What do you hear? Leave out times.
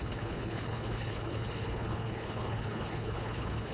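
Scania R620's V8 diesel running steadily at constant engine speed on a climb, heard from inside the cab, with tyre and road noise from the snow-covered road underneath.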